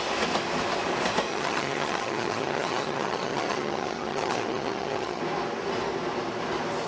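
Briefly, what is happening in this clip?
Chichibu Railway 1000 series electric train running by, with loud running noise and wheel clickety-clack over the rail joints.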